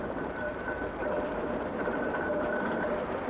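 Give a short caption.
Steam traction engine running as it comes along the road.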